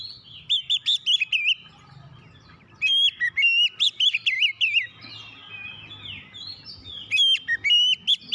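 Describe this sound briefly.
Oriental magpie-robin (kacer) singing.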